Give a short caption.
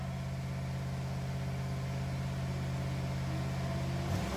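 The Audi RS7's 4.0-litre twin-turbo V8 running steadily at idle.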